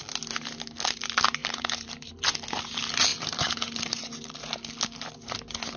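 Foil booster pack wrapper crinkling as it is handled and opened, a dense run of sharp crackles, loudest about one and a half and three and a half seconds in.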